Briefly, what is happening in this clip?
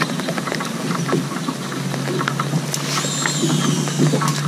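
Scattered light clicks and knocks of a rod and tackle being handled as a baited line is cast from a fishing boat.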